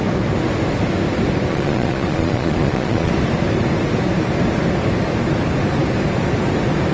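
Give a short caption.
Pacific Ocean surf breaking offshore and washing up a sandy beach on an incoming tide: a steady, unbroken wash of churning waves.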